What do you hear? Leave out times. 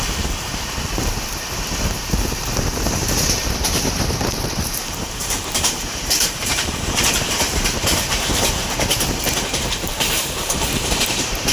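Passenger train running along the track, heard from on board: a steady loud low rumble of wheels on rails.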